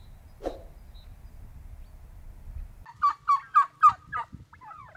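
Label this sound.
turkey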